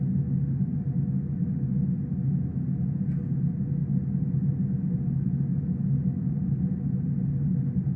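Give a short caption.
Steady cabin noise of an Airbus A380 in cruise: a low rumble of engines and airflow with a faint steady hum.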